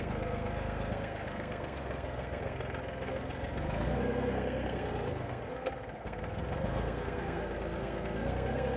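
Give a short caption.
Farm tractor engine running steadily, its note swelling and dipping and recovering several times as the front-end loader's hydraulics are worked to pull T-posts out of the ground. A few short, sharp knocks come through.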